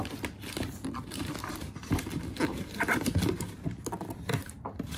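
Cardboard packaging and clear plastic wrap being handled as a boxed figure is worked out of a tightly fitting cardboard box: rustling and scraping with a series of irregular knocks and taps, the sharpest about two seconds in.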